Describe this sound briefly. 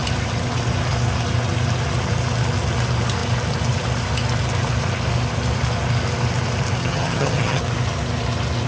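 Marinated chicken sizzling and bubbling in its sauce in a wok, a steady cooking noise over a low hum, with a few light metallic clicks from kitchen scissors and tongs.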